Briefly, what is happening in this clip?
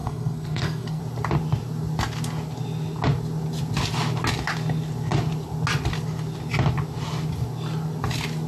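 Spoon knocking and clinking against a bowl as a potato-and-carrot salad is stirred.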